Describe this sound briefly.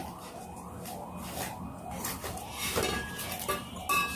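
Unboxing handling noise: paper and plastic packing rustling as a booklet is leafed through and hands dig into a cardboard box.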